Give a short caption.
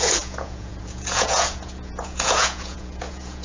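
Kitchen knife dicing peeled carrots into small cubes on a cutting board.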